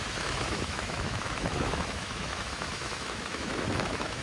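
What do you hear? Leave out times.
Rain falling on wet paving, a steady hiss, with several louder low rumbles that swell and fade along the way.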